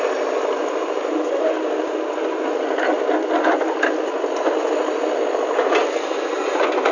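Heavy machine's engine running steadily, with a sharp knock about five and a half seconds in and a couple more near the end.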